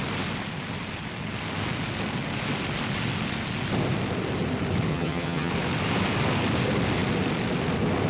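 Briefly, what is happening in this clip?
Steady rushing noise of sea and wind from a warship under way at speed, with no distinct strikes or tones.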